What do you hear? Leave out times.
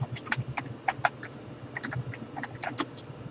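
Typing on a computer keyboard.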